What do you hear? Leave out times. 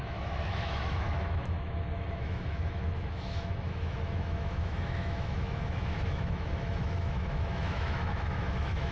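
Steady low rumble of a bus driving along, heard from its upper deck.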